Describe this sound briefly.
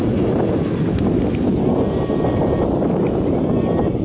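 Wind buffeting the camera microphone.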